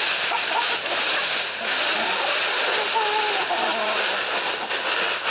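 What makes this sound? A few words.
plastic bag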